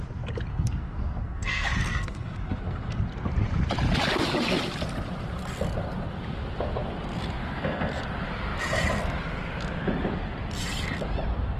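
Wind rumbling on the microphone and water sloshing around a kayak, with a few brief hissing sounds, the loudest about three and a half to four and a half seconds in.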